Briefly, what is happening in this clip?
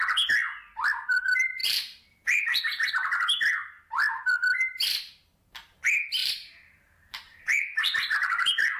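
White-rumped shama (murai batu) singing loudly.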